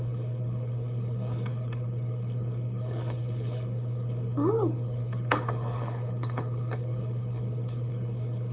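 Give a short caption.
Light clinks and taps of dishes and cutlery at a meal, scattered through.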